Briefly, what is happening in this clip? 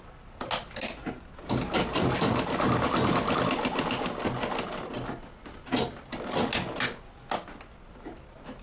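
Domestic zig-zag sewing machine stitching in several short runs.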